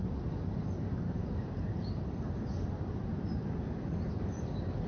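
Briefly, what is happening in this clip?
Outdoor ambience: a steady low rumble of wind with small birds giving short, high chirps scattered throughout.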